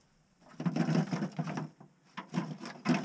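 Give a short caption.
Hands working at a plastic cowl panel below a car's windshield.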